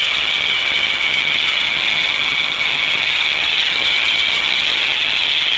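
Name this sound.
concrete saw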